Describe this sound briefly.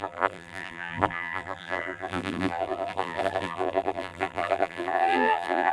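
Chickens clucking and squawking as they are handled in a wooden coop, with a rooster crowing and knocks and flapping against the coop.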